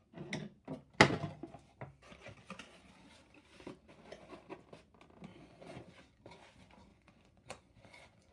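Cardboard shipping box and paper packing being handled and rustled while a boxed item is lifted out of it, with scattered light clicks and one sharp knock about a second in.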